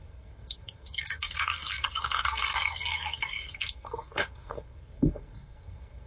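Tea poured into a small white porcelain cup, a splashing trickle lasting about three seconds. It is followed by a sharp clink and then a dull knock as tea ware is set down.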